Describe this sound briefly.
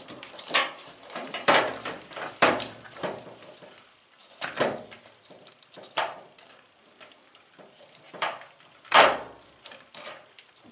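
Plastic wiring-harness connectors clicking and rattling as they are pulled from and pushed onto a washing machine's main control board, with its plastic housing knocking as it is handled. Irregular sharp clicks and knocks, a few louder ones standing out.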